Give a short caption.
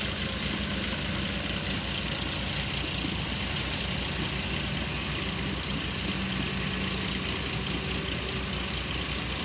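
Diesel engine of a JCB NXT crawler excavator running steadily as the machine digs.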